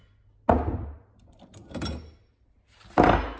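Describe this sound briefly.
Metal clanks and clatter of a bearing puller and water pump parts being handled and set down on a wooden workbench.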